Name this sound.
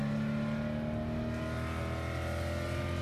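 car engine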